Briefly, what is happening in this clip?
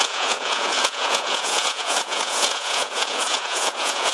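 Nashik dhol troupe drumming: many large barrel drums beaten together in a fast, dense, unbroken rhythm of sharp strokes. Loud throughout.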